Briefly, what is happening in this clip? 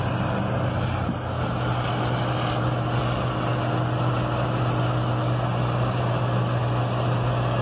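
Minivan driving over a harvested field, heard from inside the van: a steady low engine hum with a constant rumble of tyres and road noise.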